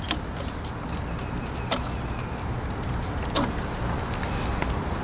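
Jetson Bolt Pro e-bike's electric hub motor running under power from the drill-battery pack, spinning the wheel with a steady hum, with a few sharp clicks along the way. It is a test that the new battery adapter wiring works.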